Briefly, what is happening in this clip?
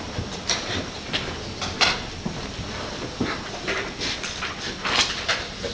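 Classroom room noise.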